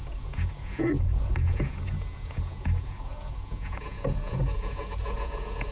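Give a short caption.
Heavy, uneven low rumble of a small fishing boat at sea, with a few short knocks and bumps on the boat.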